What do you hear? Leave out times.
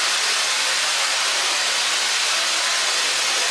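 Steam locomotive venting steam: a steady, dense hiss.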